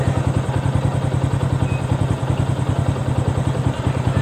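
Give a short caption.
Small vehicle engine idling steadily: a low, even hum with a rapid regular beat.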